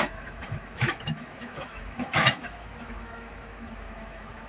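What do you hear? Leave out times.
Caterpillar 320 hydraulic excavator's diesel engine running steadily.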